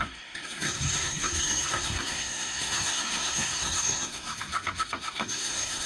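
Soft brush scrubbing the burner electrodes of an Ideal Logic gas boiler in many quick short strokes, cleaning them in place during a service. The scrubbing pauses briefly just after the start, and a thin high tone comes and goes with it.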